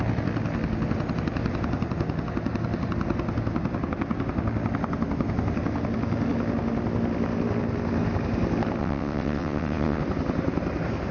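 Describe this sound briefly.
Several military helicopters running together, their turbine engines and rotors making a loud, steady wash of noise with a fast, even chop from the rotor blades.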